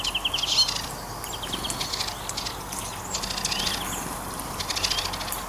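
Small finches and tits at a seed feeder calling: several fast twittering trills and short rising and falling call notes, with a few sharp clicks among them.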